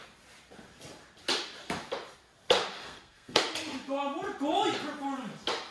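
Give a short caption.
Mini hockey sticks clacking and knocking against the ball and a hard floor in quick, irregular strikes, with bodies bumping and thudding as two players scramble on their knees.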